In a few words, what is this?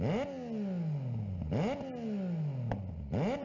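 motorcycle engine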